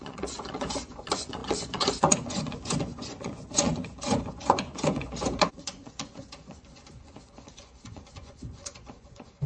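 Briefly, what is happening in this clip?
Hand tools and metal fittings clicking and knocking as a hydraulic suspension accumulator is unbolted and worked out of a Mercedes SL500's rear wheel well.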